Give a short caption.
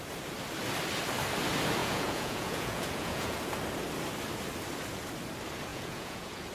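Ocean surf.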